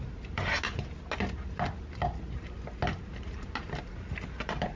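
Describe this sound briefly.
Chopsticks clicking and scraping against a plastic salad jar and a ceramic plate as leaves are lifted out and the jar's contents stirred.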